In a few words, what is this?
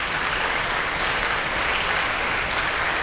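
applause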